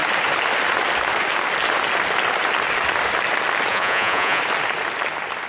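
Audience and on-stage group applauding: many hands clapping in a dense, steady patter that tapers off near the end.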